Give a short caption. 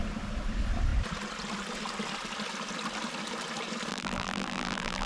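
Steady rush of running water.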